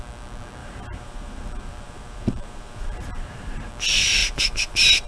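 Handled stack of glossy trading cards being slid and flipped against one another: a quick run of short papery swishes about three-quarters of the way in, after a stretch of faint room hum.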